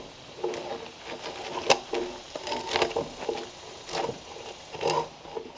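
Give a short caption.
Drawknife peeling bark off a freshly cut log: repeated scraping pulls of the blade along the wood.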